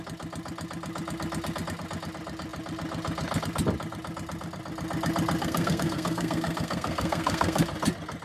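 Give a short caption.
Fishing boat engine running.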